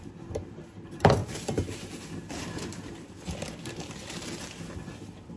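Kitchen handling sounds: a sharp knock of something set down hard about a second in, then lighter clinks and rustling over a steady low hum.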